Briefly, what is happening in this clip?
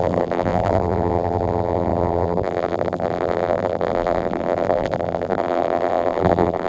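Off-road 4x4 engines revving hard under load in a string of short clips, with wheels churning and throwing mud and water. The engine pitch holds.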